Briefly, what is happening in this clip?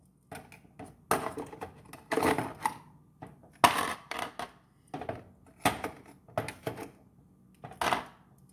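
Scattered clinks and knocks of a mini crockpot and its lid being handled and set down.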